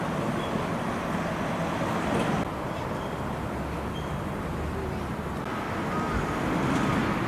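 Steady outdoor background noise of distant road traffic.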